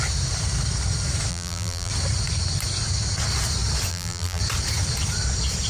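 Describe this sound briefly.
Insects trilling steadily in a high, continuous chorus over a low rumble, with scattered faint clicks.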